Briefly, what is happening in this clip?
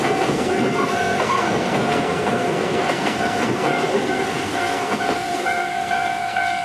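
Japanese level crossing warning bell ringing on and on in an even pulsing rhythm.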